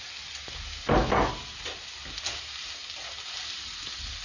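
Vegetables sizzling faintly in melted butter in a frying pan, with two loud knocks about a second in.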